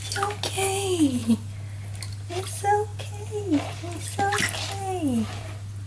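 Guinea pig squealing as it is put into bath water: a string of short, pitched squeals, several of them sliding down in pitch at the end, in distress at the bath. Water splashes in the tub around its legs, most noticeably at the start and about halfway through.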